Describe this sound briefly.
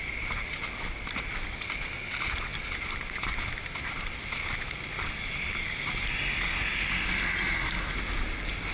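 Street ambience of walking on a snowy pavement.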